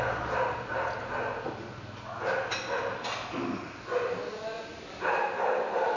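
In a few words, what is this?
voices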